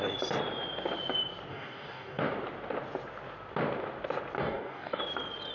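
Fireworks going off: irregular sharp bangs, about seven in six seconds, with a high whistle falling slightly in pitch at the start and again near the end.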